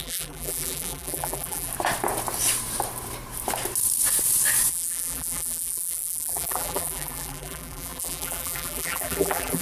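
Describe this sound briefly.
Small dog playing rough with a plush toy, with scuffles and short knocks throughout and a few brief dog noises.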